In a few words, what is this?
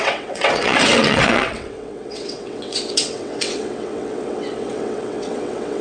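dishes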